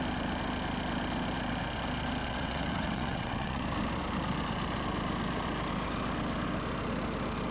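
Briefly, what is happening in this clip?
Scania R410 truck's 13-litre six-cylinder diesel idling steadily.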